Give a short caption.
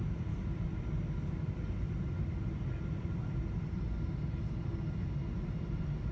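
Steady cabin noise of a Boeing 777-300ER descending on approach: a low, even rumble of its GE90 engines and the airflow, with a few faint steady whine tones above it. It is heard from a window seat beside the engine.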